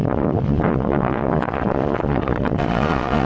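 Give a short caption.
Fire trucks' diesel engines running with a steady low rumble, with indistinct voices over it.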